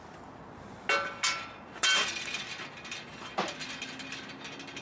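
A steel plate knocking against the slats of a steel welding table as it is handled and set down: three sharp metallic clanks with ringing between one and two seconds in, the last the loudest, then a lighter clank about three and a half seconds in.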